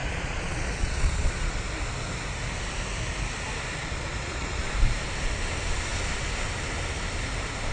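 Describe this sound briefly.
Wind buffeting the camera microphone.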